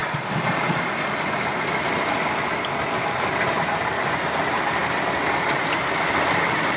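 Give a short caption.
OO gauge model trains running along the layout's track: a steady running noise of metal wheels on the rails, with an occasional faint click.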